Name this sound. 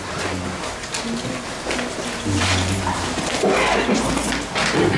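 voices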